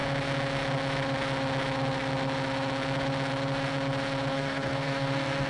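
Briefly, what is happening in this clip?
Align T-Rex 600 nitro RC helicopter's glow-fuel engine and rotor running at a steady speed, a constant drone and whine heard from a camera mounted on the helicopter's own frame.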